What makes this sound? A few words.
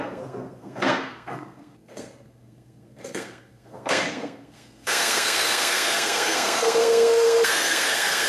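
router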